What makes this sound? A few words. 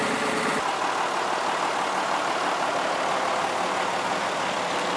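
truck engine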